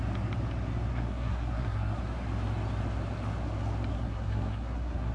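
Motorboat engines running steadily with a low hum as a boat passes through the inlet.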